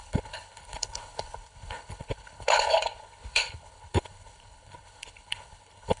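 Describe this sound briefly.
Cables being plugged in and a slider motor's remote controller box being handled: scattered small clicks and rattles.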